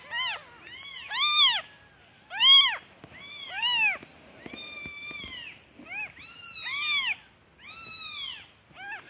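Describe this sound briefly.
Newborn kittens mewing over and over, several at once, short high calls that rise and fall in pitch. They are calling for their mother out of hunger.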